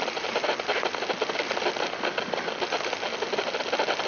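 Dog sled running over snow: a steady scraping of the runners with fast, continuous rattling and clicking from the sled.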